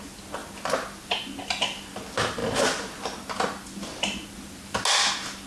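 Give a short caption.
A spoon scraping and tapping against a blender jar and bowl as minced beef is spooned into the jar: scattered light clinks and knocks.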